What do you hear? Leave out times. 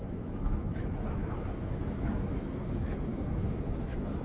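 Cicadas buzzing.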